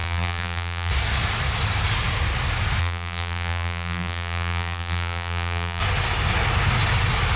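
Steady high buzzing of insects over the low rumble of a diesel railcar drawing slowly closer. A bird gives three short falling calls, about one and a half, three, and four and a half seconds in.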